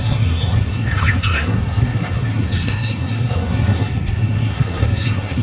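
Budgerigars calling softly: a few thin, falling high whistles and a short chattering chirp a little after a second in, over a steady low hum.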